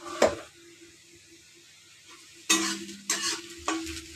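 Metal cookware clattering. There is a clink about half a second in, then a quiet stretch, then several sharp clanks of a kadhai and its metal lid being handled from near the middle on.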